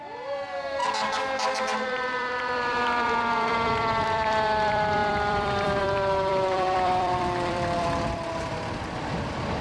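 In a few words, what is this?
fire engine siren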